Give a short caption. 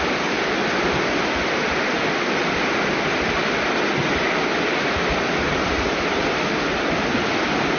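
Steady rush of the Virgin River flowing shallow over stones in a sandstone slot canyon.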